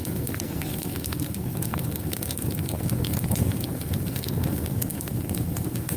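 Wood fire burning in a wood stove, heard faintly: a soft low rumble of flames with scattered small crackles and pops, two sharper pops about midway and near the end.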